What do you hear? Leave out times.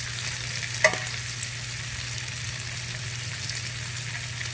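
Chicken wings sizzling steadily in oil in a nonstick frying pan.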